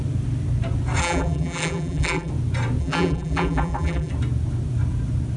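Metal poise weights being slid and tapped along the notched beam of a mechanical balance beam scale: a series of light, sharp clicks at uneven intervals, with a quicker run of smaller clicks a little past the middle.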